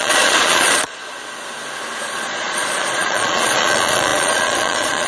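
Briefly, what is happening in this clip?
Dayton 3 hp single-phase electric motor running at full speed with a loud steady hum and whir.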